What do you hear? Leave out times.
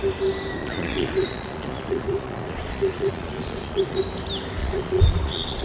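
Oriental cuckoo calling a low, hollow note in steady pairs, repeated through the whole stretch. Above it run quick high chirps and short falling whistles from other birds.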